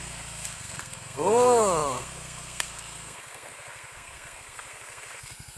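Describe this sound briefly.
Motor scooter engine running as the scooter is ridden through shallow floodwater, with water splashing.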